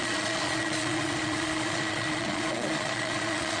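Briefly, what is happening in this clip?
Vacuum cleaner running steadily with a constant whine while its nozzle is worked over a van's carpeted cargo floor.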